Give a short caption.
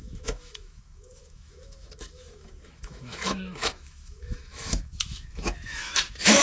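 Clicks, knocks and a short scrape of a screwdriver and a plastic end cap being worked loose from an aluminium rail.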